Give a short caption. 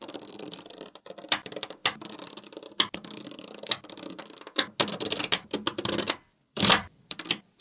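Small magnetic balls clicking and snapping together as blocks of them are pressed onto a layered build, with many sharp clicks and a few stretches of dense rattling as the balls grind and roll against one another.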